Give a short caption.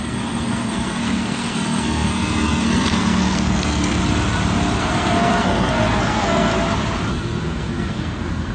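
Steady low motor-like rumble, with the sloshing and splashing of water as a person wades through a pond.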